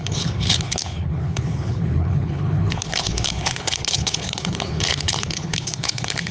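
Plastic candy packet crinkling and crackling as it is squeezed and turned in the hands, in clusters of sharp crackles that are densest from about three seconds in. A steady low hum runs underneath.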